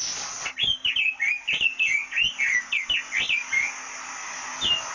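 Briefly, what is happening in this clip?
Caged red-billed leiothrix (Pekin robin) singing: runs of quick, loud whistled notes that swoop up and down, in short phrases with brief pauses.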